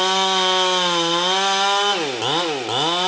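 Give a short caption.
Ported, decked Husqvarna X-Torque two-stroke chainsaw with a 20-inch bar cutting down through a knotty block of kiln-dried fir.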